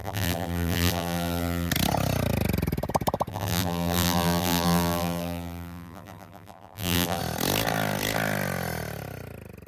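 Honda Monkey 125's single-cylinder four-stroke engine revved by hand at a standstill with its muffler come off: a loud, raw exhaust note that rises and falls several times, holds a longer rev in the middle, and dies away near the end.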